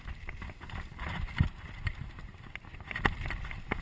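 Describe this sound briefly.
Trek Remedy 8 mountain bike rolling fast downhill on dirt and gravel: tyres rumbling, the bike knocking and rattling over bumps, wind buffeting the camera microphone.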